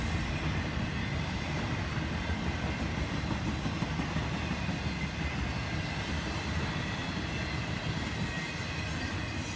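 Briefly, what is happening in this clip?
Double-stack intermodal freight train rolling past: a steady rumble of steel wheels on rail, with thin, steady high squeals from the wheels.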